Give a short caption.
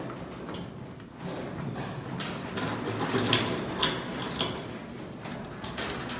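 Hose sprayer hissing as a bull is sprayed with antiparasitic solution, broken by sharp knocks and clanks.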